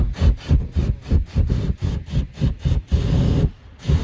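Hippopotamus pod calling: a run of deep, rasping grunts, about four or five a second, then a couple of longer honks near the end.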